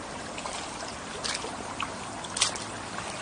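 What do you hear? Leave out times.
Wellington boots wading through shallow river water over pebbles.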